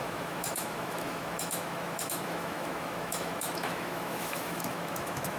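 Computer mouse clicking several times, some clicks in quick pairs, then lighter keyboard taps as a short partition name is typed, over a steady low hum.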